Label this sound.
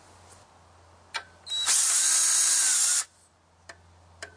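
cordless drill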